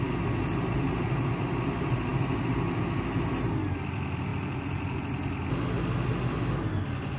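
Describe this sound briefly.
Diesel engine of a Cat 420F2 backhoe loader running steadily while the backhoe digs.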